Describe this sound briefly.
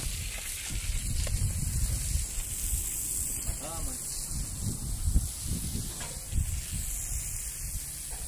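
Water spraying from a hose onto brick and stone steps during wash-down.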